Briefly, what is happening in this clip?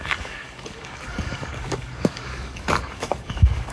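Footsteps of people walking, irregular steps and scuffs.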